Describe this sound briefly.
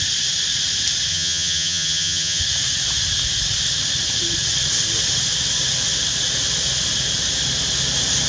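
Steady chorus of insects, a constant high buzzing that never breaks, over a low rumble.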